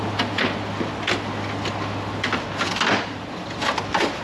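Irregular light clicks and taps of a stick-on carbon fiber strut cover being handled and pressed into place against the car's trim, about a dozen in all, the loudest about two and a half seconds in.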